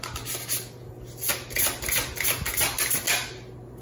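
A deck of tarot cards being shuffled by hand: a quick papery riffle and flutter of card edges that builds about one and a half seconds in and peaks with a sharp burst near the end.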